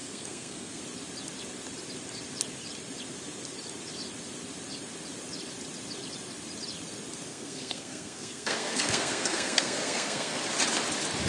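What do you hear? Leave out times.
A steady rushing hiss.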